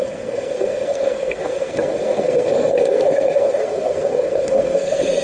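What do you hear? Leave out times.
Scuba diver breathing through a regulator, heard underwater.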